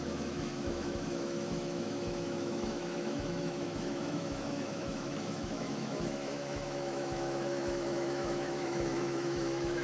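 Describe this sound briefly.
Small petrol-engine mini tiller running steadily under load, its rotating tines churning through a dry sand and cement mix.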